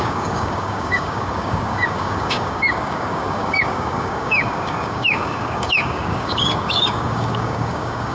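Osprey calling from its perch: a series of about nine short, high whistled chirps a little under a second apart, growing louder and slightly higher in pitch, ending in a couple of quicker doubled chirps.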